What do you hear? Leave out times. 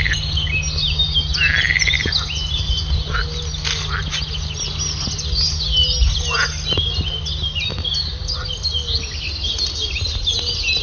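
Many songbirds singing at once, a dense chatter of high chirps and trills.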